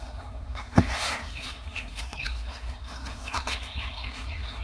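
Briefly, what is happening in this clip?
Small birds singing and chirping in short trills, with a few sharp clicks.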